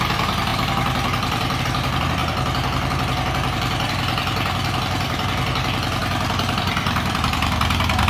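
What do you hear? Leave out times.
2012 Harley-Davidson Switchback's Twin Cam 103 V-twin idling through aftermarket Python exhaust pipes.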